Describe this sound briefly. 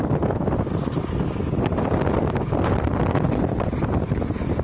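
Loud, steady wind rumble on the microphone of a moving vehicle, with road noise underneath.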